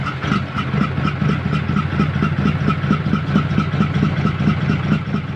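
Truck engine running steadily at idle with a rapid, even throb.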